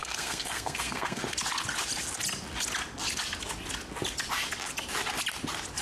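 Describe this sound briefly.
Irregular, rapid clicking and knocking as feet land on and shift small square plastic stepping tiles.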